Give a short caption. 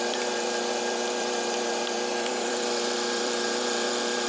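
Tractor engine running at a steady speed with the steady hum and whine of the hydraulically driven hose winder turning its reel to reel in drip irrigation hose.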